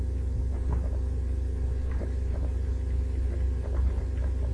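Steady low hum in the recording, with faint scattered light clicks and taps over it.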